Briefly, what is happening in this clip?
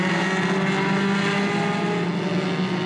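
A pack of Mini Stock and Hornet race cars, small four-cylinder compacts, running laps on a paved oval. Several engines sound at once, their pitches rising and falling as the cars accelerate and lift through the turns.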